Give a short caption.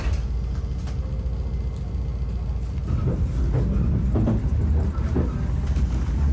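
Steady low rumble inside a diesel passenger train carriage, with a few faint knocks and clatters over it.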